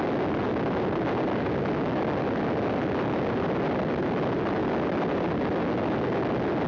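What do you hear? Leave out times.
Mooney M20C light aircraft in fast flight: a steady, loud rush of wind noise over the microphone, mixed with the drone of its four-cylinder Lycoming engine, with no change in pitch or level.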